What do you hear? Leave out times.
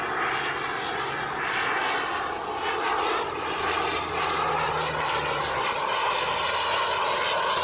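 Turbine jet engine of a radio-controlled F-4 Phantom model in flight, a steady rushing whine that swells and fades as the jet makes passes.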